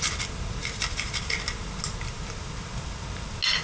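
Garlic clove rubbed on a small fine metal hand grater: a quick run of light rasping strokes that thin out after about two seconds. Near the end comes a single sharp clack as the grater is set down on a glass plate.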